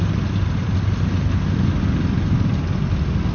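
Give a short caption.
Steady low rumble of street traffic, with a faint hiss of egg frying in a wok of hot oil.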